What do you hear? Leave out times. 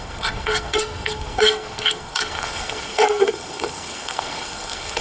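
Chopped onions being stirred in a frying pan on a Trangia spirit stove.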